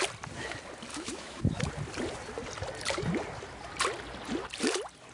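Water gently lapping and gurgling, heard as irregular small clicks and short gurgles.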